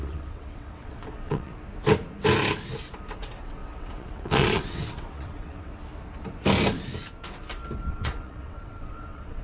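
A steady low engine rumble, broken by about six sudden loud clatters and scrapes, the longest lasting about half a second each, a little after four and six seconds in.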